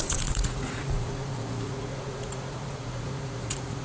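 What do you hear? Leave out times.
Typing on a computer keyboard in several short bursts of rapid key clicks, with pauses between them.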